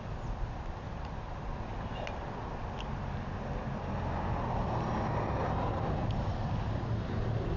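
A car passing on a nearby road, rising to its loudest about five to six seconds in and then fading, over a steady low rumble. A couple of faint clicks occur early on.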